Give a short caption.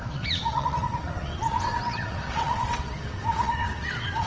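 Birds calling in the surrounding trees.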